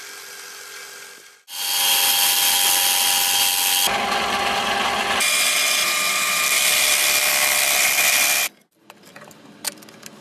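Drill press spinning a homemade sanding drum, with wood being sanded against it: a faint hum at first, then a loud, steady whir for about seven seconds whose tone shifts a few times, cutting off suddenly. After that come quiet scattered clicks and knocks of hand work.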